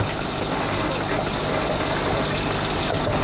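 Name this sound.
crackling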